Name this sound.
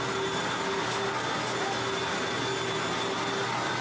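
vacuum cleaner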